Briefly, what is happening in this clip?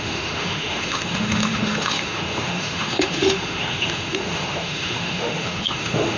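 EM4 microbial culture liquid trickling into a plastic dipper of water as a batch is mixed to dose the pond.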